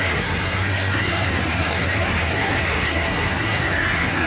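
Amtrak Northeast Regional passenger cars rolling past close by, with a steady rumble and rush of steel wheels on the rails.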